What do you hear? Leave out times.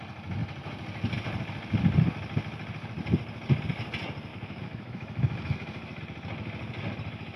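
A wheat reaper binder's small engine running steadily while the machine cuts and ties the crop, with scattered knocks and clatter from its cutting and binding mechanism.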